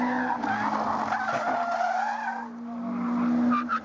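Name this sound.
car engine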